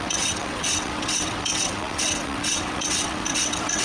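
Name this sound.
dump truck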